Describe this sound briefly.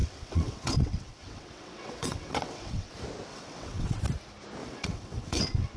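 A meat cleaver chops mutton on a wooden tree-stump block. Sharp chops come at irregular intervals, mixed with a few duller, heavier thuds.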